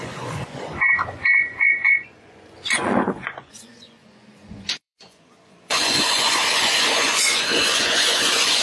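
A felt-tip marker squeaks four times as it is drawn across a rusty steel drill bit, followed by a short scrape as the bit is handled against wood. About six seconds in, the steady rushing of an air-blown coal forge fire starts and keeps going.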